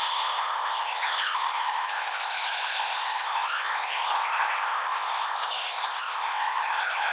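Helicopter in flight: a steady, even rushing noise with slow whooshing sweeps running through it.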